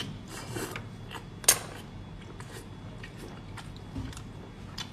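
Close-up sound of a person biting into and chewing a large piece of braised fatty pork: a scattered run of short, sharp mouth clicks, the loudest a little under two seconds in.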